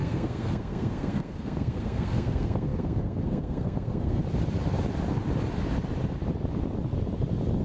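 Small sea waves washing in and out on a sandy beach, under heavy wind buffeting on the microphone that makes a steady low rumble.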